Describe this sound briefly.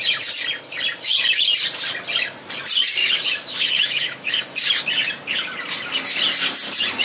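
Several caged budgerigars chattering.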